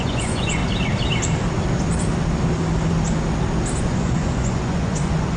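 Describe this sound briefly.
Rural outdoor ambience: small birds chirping in short clusters of quick notes, over a low steady hum, with sharp high ticks now and then.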